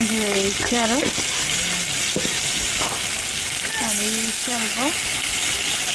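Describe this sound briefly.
Prawns and spices sizzling in hot oil in an aluminium pot, steadily, while a spatula stirs them through the pan.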